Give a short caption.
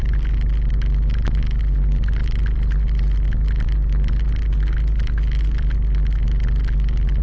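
Wind buffeting the microphone of a vehicle-mounted action camera, mixed with the vehicle's road and engine noise: a steady, loud low rumble.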